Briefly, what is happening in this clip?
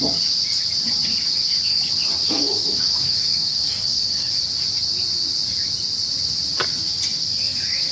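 A steady, high-pitched insect chorus, crickets by their sound, drones on without a break, with faint scattered chirps and a few light clicks beneath it.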